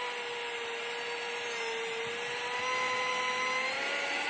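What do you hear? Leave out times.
DeWalt benchtop thickness planer running with a steady high motor whine as wooden posts are planed.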